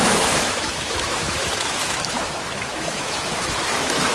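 A hooked fish splashing at the surface close to the bank in about the first half-second, over the steady wash of river water and wind.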